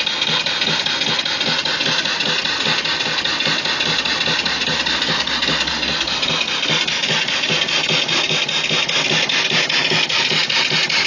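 Home-built single-cylinder vertical steam engine (3-inch bore, 3-inch stroke) running steadily at speed: a rapid, even beat of strokes with a steady hiss above it.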